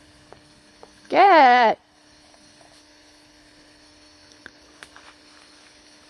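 A short wavering vocal sound, a warbling 'ooo' whose pitch wobbles several times, about a second in. Under it, a steady electrical hum from the tape recording and a few faint ticks of handling.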